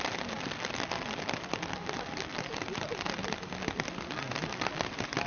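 Steady rain, an even patter thick with many sharp ticks of individual drops striking close by.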